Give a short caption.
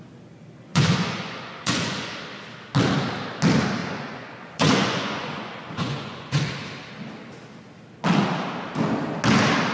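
Basketball bouncing repeatedly on a hardwood gym floor, each bounce echoing around the large empty gym. The bounces come in several runs with short quiet gaps between them.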